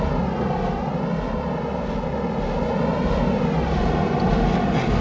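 A steady mechanical roar whose tone slowly wavers up and down.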